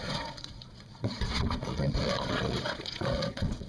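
Hands handling and poking a raw, marinated pork shoulder in a bowl: irregular soft squishes, taps and rustles, picking up about a second in.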